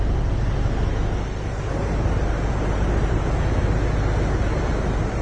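Steady rushing noise of fast-flowing floodwater, mixed with wind buffeting the microphone.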